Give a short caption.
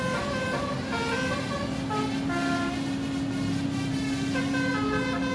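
A tour bus's basuri horn (multi-tone 'telolet' horn) playing a tune in quick stepping notes over a steady low held tone, loud and without a break.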